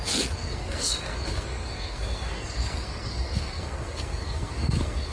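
Woodland ambience: scattered short bird chirps over a steady low rumble, with a couple of brief rustles near the start.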